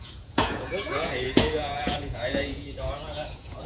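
A spoon stirring batter in a plastic bowl, knocking against the bowl with a few sharp clicks about once a second.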